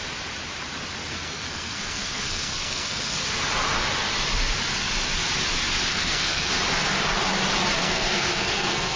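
Steady rain hiss that swells and grows fuller about three and a half seconds in.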